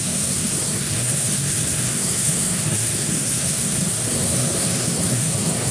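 Steady, loud rush of water from a pool waterfall splashing down.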